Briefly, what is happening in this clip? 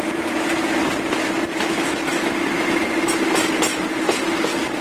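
Class 37 diesel locomotive's English Electric 12CSVT V12 engine working hard under power, a steady loud drone heard from just behind the loco. Wheels clatter over the rail joints underneath.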